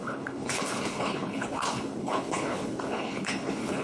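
Close-miked chewing of battered, deep-fried fish and chicken: wet mouth sounds with a scatter of short, sharp crunches and clicks, a few louder ones about two seconds in and near the end.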